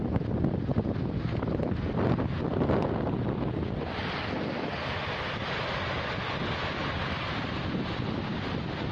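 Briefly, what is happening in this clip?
Strong wind buffeting the microphone over the steady sound of surf on a pebble beach.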